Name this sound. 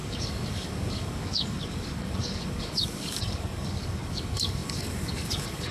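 bird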